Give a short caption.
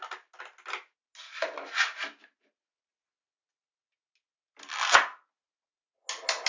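Small magnetic balls clicking and clacking together as sheets of them are handled, snapped into place and joined. The sounds come in bursts of sharp clicks and rattles with short silent pauses between them.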